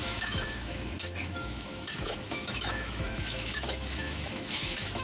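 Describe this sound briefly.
Squid and shrimp sizzling in a hot wok.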